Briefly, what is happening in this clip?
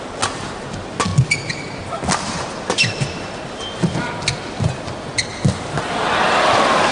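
Badminton rally.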